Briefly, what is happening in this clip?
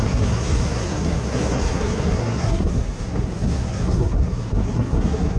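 A RIB running at speed: wind buffeting the microphone and water rushing along the hull over the steady drone of its engine.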